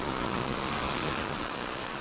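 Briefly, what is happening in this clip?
Small waves breaking and washing up the sand at the water's edge, a steady rush of surf, with wind buffeting the microphone.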